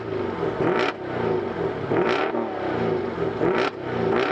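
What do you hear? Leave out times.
Mercedes-Benz S63 AMG V8 exhaust, loud.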